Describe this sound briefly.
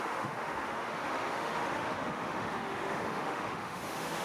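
Steady road traffic noise from busy multi-lane city roads, a continuous rush of passing cars and trucks.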